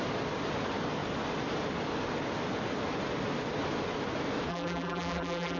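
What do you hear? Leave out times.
Steady rushing noise with a faint hum from an approaching train: a PKP Intercity EU44 Husarz (Siemens Taurus) electric locomotive hauling passenger coaches into the station.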